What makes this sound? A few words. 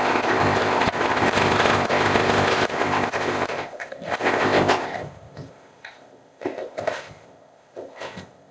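sewing machine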